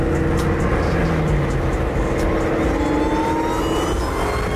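Cammed Shelby GT500's supercharged V8 running hard under load, heard from inside the cabin, with a rising whine as it pulls about three seconds in.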